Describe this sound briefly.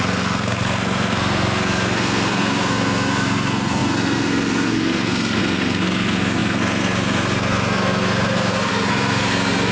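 Ride-on lawn mower engine running steadily.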